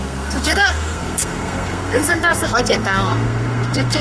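Low, steady rumble of a car's engine and road noise heard from inside the moving car's cabin, the engine note rising about three seconds in, under a woman's speech.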